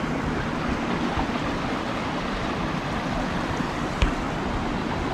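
Steady rush of water falling from a waterfall, with a single short click about four seconds in.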